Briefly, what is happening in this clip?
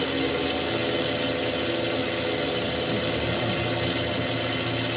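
Parkside portable metal band saw switched on: a click.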